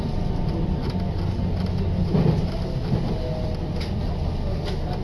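Inside a JR Tokaido Line electric commuter train in motion: the steady low rumble of the car running on the rails, with a couple of faint clicks near the end.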